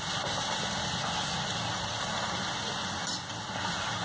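Puffed poori deep-frying in hot oil in a kadhai, the oil sizzling steadily, with a light click about three seconds in.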